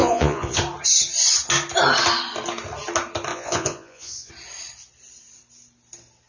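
Plastic cap of a mouthwash bottle being twisted and worked open: a quick run of clicks and knocks that stops about three and a half seconds in.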